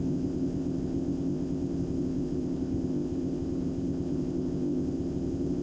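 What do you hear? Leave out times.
Boeing 737-700 cabin noise on approach: its CFM56-7B jet engines and the rush of airflow heard from inside the cabin as a steady, dense rumble that does not change.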